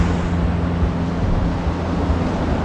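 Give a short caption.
Small waves washing up and hissing over a sandy shore, with wind buffeting the microphone in a low rumble.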